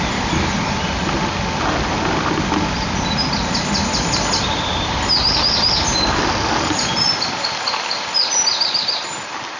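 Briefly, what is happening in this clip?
Outdoor ambience of steady background noise.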